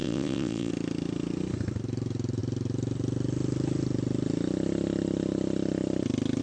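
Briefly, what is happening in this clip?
Chinese 250cc ATV quad bike engine running under way, its pitch rising and falling as the throttle is opened and eased off.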